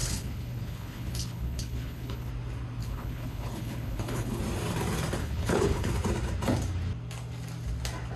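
A cardboard shipping box being opened by hand: a box cutter slicing the packing tape, cardboard flaps scraping and rubbing, and a series of short clicks and knocks, the two loudest about five and a half and six and a half seconds in. Near the end a clear plastic bag crinkles as the cutter is put to it.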